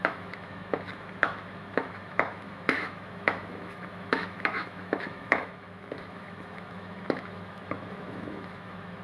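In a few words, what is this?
spoon stirring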